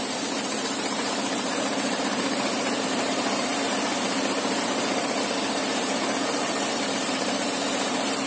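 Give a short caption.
Engine-driven circular table saw ripping a long plank into thin one-inch boards: the engine runs steadily under the noise of the blade cutting through the wood.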